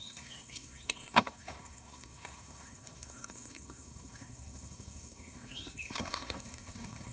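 Sharp knock about a second in, and another clatter near the end, of crabs and a net landing in a plastic tub. Behind them runs a steady high-pitched insect buzz with a few faint bird chirps.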